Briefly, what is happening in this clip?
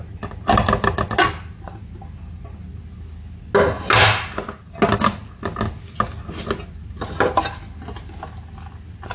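A wooden spatula and a plastic mould knocking and scraping against an aluminium steamer pot as sticky rice is scooped out.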